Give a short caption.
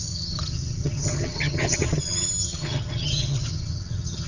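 Birds chirping and insects calling in garden trees, many short high chirps over a low steady hum.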